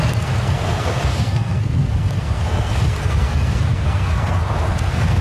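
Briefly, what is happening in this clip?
Steady road and wind noise from a moving vehicle, with wind rumbling on the microphone.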